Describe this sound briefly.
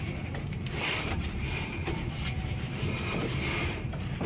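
Hands rubbing and scraping against a car's underbody and oil filter while trying to twist the filter off by hand: rough rubbing throughout, with scattered small knocks.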